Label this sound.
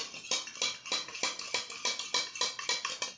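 spoon stirring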